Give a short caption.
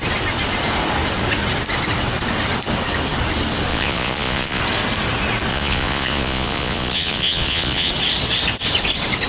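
Small birds chirping and calling.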